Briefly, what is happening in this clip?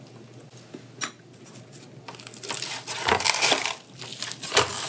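Raw whole chickens being handled and shifted in a roasting pan.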